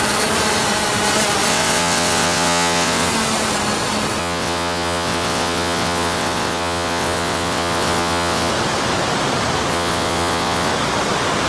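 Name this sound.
drone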